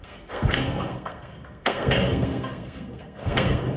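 Small gasoline engine of a longtail boat motor (rabeta) being pull-started: three hard pulls of the starter cord, about a second and a half apart, each a short cranking burst that dies away without the engine catching.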